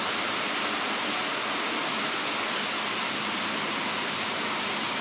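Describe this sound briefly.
Steady rain falling, an even hiss with no separate drops or bird calls standing out.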